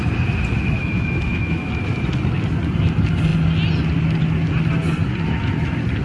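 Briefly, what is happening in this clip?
Dense ambient soundscape of a busy street: a steady low rumble and hiss with muffled voices, and a few short whistles and chirps over it.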